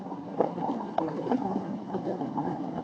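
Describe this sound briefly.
Steady underwater water noise, a low bubbling, gurgling rush with scattered faint clicks.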